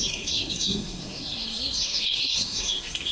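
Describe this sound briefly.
Small birds chirping in a rapid, high twittering chatter that goes on throughout, with several calls overlapping and rising and falling in loudness.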